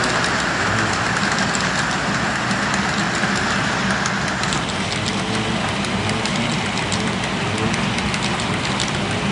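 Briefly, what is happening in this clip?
BNSF freight train passing.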